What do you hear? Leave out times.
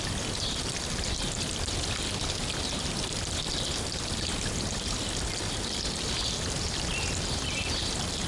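Water pouring steadily into a backyard pond, a continuous splashing and trickling flow.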